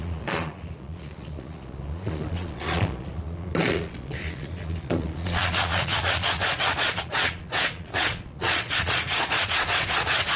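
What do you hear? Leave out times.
Stiff-bristled hand brush scrubbing a soapy shag rug in fast back-and-forth strokes.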